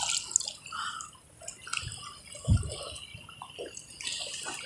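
Water dripping and splashing in shallow sea water as a fishing net is handled by hand, with small scattered splashes and one low thump about two and a half seconds in.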